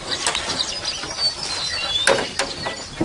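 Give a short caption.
Scattered clicks and knocks from gear being handled in a metal jon boat.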